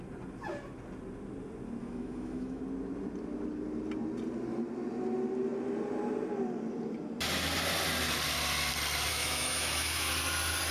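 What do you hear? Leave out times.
Mack automated side-loader garbage truck running while its arm lifts and empties a wheeled cart.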